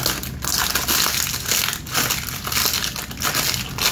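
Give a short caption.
Foil potato chip packet crinkling and crackling without a break as it is handled and opened.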